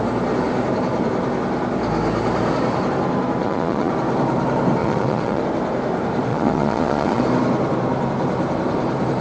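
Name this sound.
tractor engine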